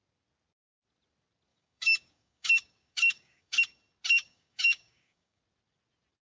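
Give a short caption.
Grey francolin calling.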